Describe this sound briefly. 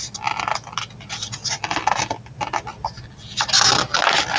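Paper rustling as a page of a hardcover picture book is handled and turned by hand.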